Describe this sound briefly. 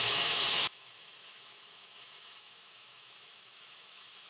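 A plasma cutter hisses loudly as it cuts through the stainless steel kettle wall.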